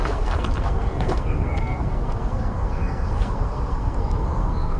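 Small dog paddling in shallow river water, light splashing and dripping in the first second or so, over a steady background hiss. A few short bird chirps come through after that.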